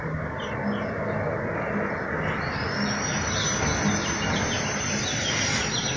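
Outdoor ambience: small birds chirping over a steady background hum. A thin, high steady whine joins about two and a half seconds in.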